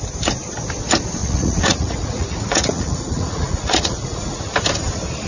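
Socket ratchet clicking in single sharp clicks, roughly one every second, over a low rumble, as the lower locking bolt of the A/C compressor belt tensioner is tightened so the belt tension holds.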